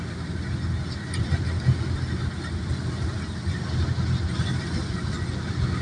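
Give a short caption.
Distant combine harvester running steadily while cutting a paddy field: a low, even engine rumble.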